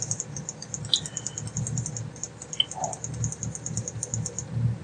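Computer mouse scroll wheel ticking faintly in a rapid, even run as a document is scrolled, stopping near the end.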